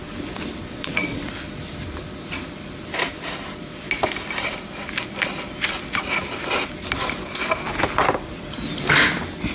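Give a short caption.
Close-up chewing and crunching of roasted almonds in a mouthful of ice cream.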